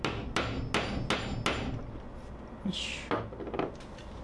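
Hammer lightly tapping a small brass part of an Optimus Svea 123R stove to knock it apart: six sharp taps about three a second, then a brief rustle and one more knock about three seconds in.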